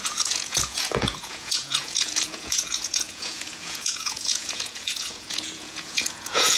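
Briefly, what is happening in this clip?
Close-up eating of shell-on crayfish in chilli oil.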